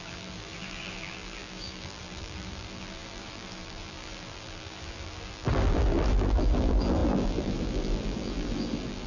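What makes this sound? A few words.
thunderstorm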